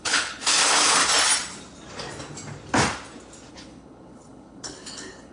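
Metal kitchenware being handled at the stove: a rattling, scraping clatter lasting about a second and a half, then a single sharp clank a couple of seconds later.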